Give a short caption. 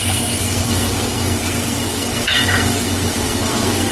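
Chopped onions sizzling in hot coconut oil in a frying pan, a steady frying hiss.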